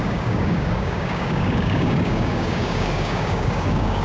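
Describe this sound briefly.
Vintage diesel trucks, among them an old Scania, driving past one after another with their engines running loudly.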